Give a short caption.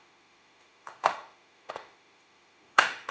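Dell XPS 15 base cover's retaining clips snapping loose as a plastic opening tool pries around its edge.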